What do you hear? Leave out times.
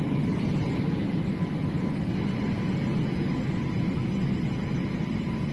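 Express train's LHB passenger coaches rolling past the platform on arrival: a steady low rumble that grows gradually quieter as the train slows.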